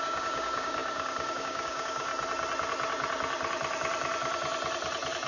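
Portable high-pressure PCP air compressor running steadily with a constant whine over a fast, even low pulsing from its piston, filling the Seneca Dragon Claw PCP air rifle's air reservoir.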